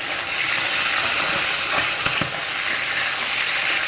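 Marinated chicken legs sizzling steadily as they shallow-fry in oil in a kadhai, with a few light scrapes and taps of a metal spatula turning the pieces about halfway through.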